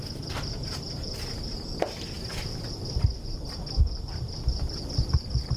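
Night insects chirring in a steady, fast-pulsing trill, with irregular low thuds of footsteps from about two and a half seconds in.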